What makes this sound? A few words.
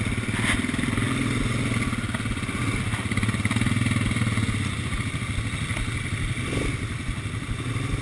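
quad bike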